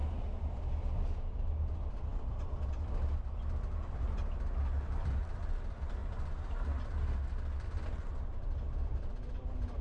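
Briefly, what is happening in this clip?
Steady low rumble of road and tyre noise inside the cab of a KSRTC Olectra electric bus at highway speed, with no engine note.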